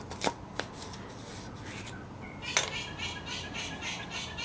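Milwaukee M18 drill clutch being turned by hand at the output shaft: its steel ball detents click as they lift out of their seats and the clutch slips. A few loose metal clicks come first, then from about halfway a steady run of about four clicks a second.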